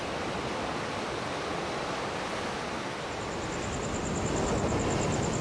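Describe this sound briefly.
Ocean surf.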